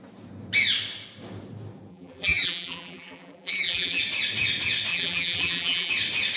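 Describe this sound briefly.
Indian ringneck parakeets calling.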